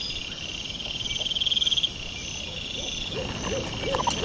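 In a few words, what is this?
wild boar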